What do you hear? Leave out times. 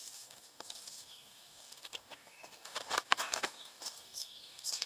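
Hands mixing and kneading damp fishing bait powder in a metal basin: scattered rustles, crunches and clicks, a few louder ones.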